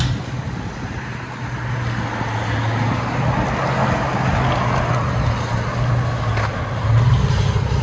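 A 2005 Ram 1500's 5.7 L Hemi V8 running through a Black Widow Widow Maker muffler: a steady low exhaust drone at low engine speed that gets louder about six and a half seconds in.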